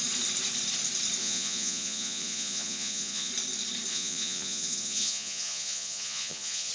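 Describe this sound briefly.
Kitchen faucet running into a sink, with steel wool scrubbing soapy residue from the inside of a steel frying pan.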